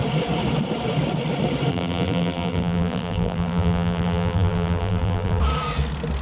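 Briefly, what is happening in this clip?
Wind buffeting a bike-mounted camera's microphone, mixed with tyre and road noise from a road bicycle riding on pavement.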